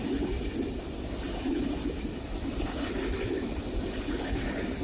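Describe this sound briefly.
Freight train running past at speed.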